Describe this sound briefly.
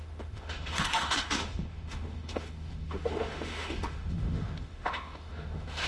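Cast-iron manhole cover worked with a steel hook, clanking and scraping against its frame.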